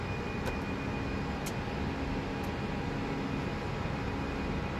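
Steady flight-deck noise of an Airbus A319 after take-off: engine and airflow rumble. Two faint clicks come within the first two seconds.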